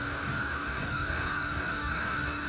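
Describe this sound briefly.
KTM RC 390 single-cylinder engine heard from the rider's seat at highway speed, with heavy wind rush on the camera microphone.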